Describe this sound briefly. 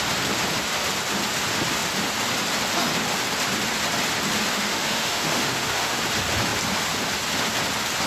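Steady rain falling, an even hiss without any pitch.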